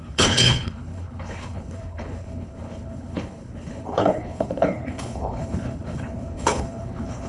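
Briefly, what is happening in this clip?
Kitchen handling sounds on a tiled counter.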